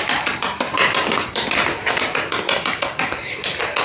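Quick, irregular run of sharp clicks and scratches, about four or five a second, from two six-week-old puppies wrestling and play-biting on a raised fabric pet cot.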